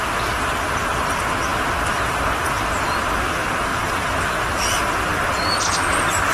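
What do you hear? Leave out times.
Steady faint outdoor background hiss with a few brief, faint high chirps of small birds.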